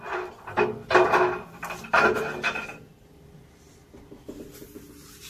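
Water tap being turned open by hand, giving about five short squeaky rubbing bursts in the first three seconds, then fading to faint sounds.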